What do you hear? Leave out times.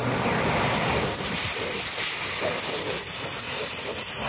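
LMS Stanier Black Five 4-6-0 steam locomotive 44871 passing close by under steam.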